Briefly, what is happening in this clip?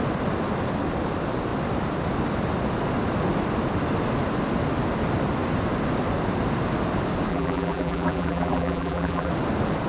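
Loud, steady rush of airflow buffeting the onboard camera's microphone on an FPV flying wing in flight.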